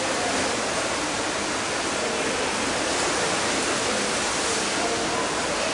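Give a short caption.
Steady rushing, water-like noise of a swimming pool during an underwater hockey match, with faint, indistinct voices beneath it.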